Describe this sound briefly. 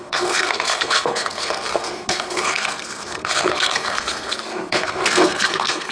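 Metal spoon stirring a thick yogurt-and-spice marinade in a ceramic bowl. It scrapes around the bowl with frequent irregular clinks against the sides.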